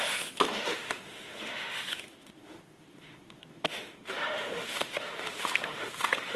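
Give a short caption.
Wet sandy clay block crumbling and squelching as hands squeeze and mash it into paste in a basin of water, with sloshing and crackling.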